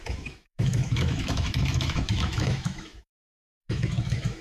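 Computer keyboard typing, faint scattered key clicks over a steady low hum. The sound drops to dead silence twice, briefly near the start and for about half a second a little past three seconds in.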